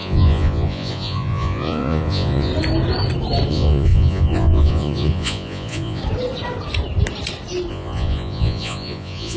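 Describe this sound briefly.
Close-up chewing and crunching of raw greens dipped in chili sauce, with many small wet mouth clicks. Birds chirp in the background.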